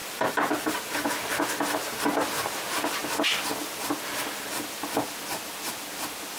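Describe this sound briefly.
Irregular clicks, taps and light rattles of small screws, a screwdriver and the plastic housing of a robot vacuum being handled on a work table.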